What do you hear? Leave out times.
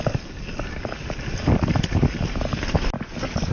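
Mountain bike descending a rough dirt trail at speed: rapid, irregular clatter and knocks from the tyres and frame over roots and ruts, over a low rumble of wind on the camera microphone that swells and dips with speed.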